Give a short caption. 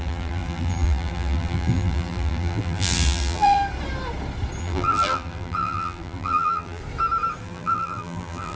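Mack LE garbage truck idling with a steady rumble.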